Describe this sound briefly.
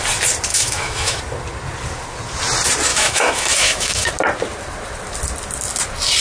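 Kitchen knife cutting and peeling onions on a wooden cutting board: scraping and rubbing with scattered knocks of the blade on the wood.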